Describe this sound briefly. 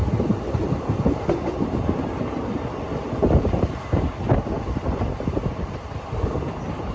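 Moving passenger train heard from inside the coach at an open door or window: a steady rumble of wheels on the rails, with irregular knocks and clatter from the wheels and coach.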